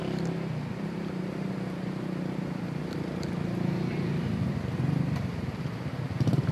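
An engine running steadily, louder and more uneven from about six and a half seconds in.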